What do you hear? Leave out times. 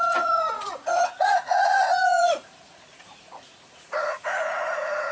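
Domestic roosters crowing.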